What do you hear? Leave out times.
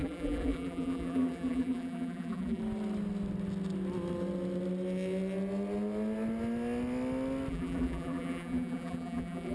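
Suzuki GSX-R sportbike's inline-four engine heard on board at track speed over a steady rush of wind.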